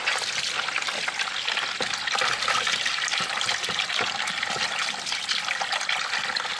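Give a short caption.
Steady trickle of running water, with occasional splashes as tubers are washed by hand in a basin of water.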